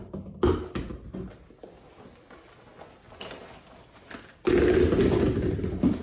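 Faux leather handbag being handled: a sharp knock at the start and another under half a second in, soft rustling, then a loud rustle lasting about a second and a half near the end as the bag is lifted and swung.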